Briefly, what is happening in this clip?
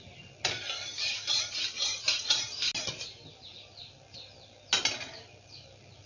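Flat metal spatula knocking and scraping against the inside of an aluminium kadai as it spreads oil.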